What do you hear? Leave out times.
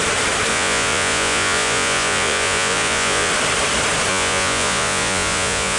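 Rain falling on a corrugated metal shed roof and pouring off the eaves: a steady, even rush.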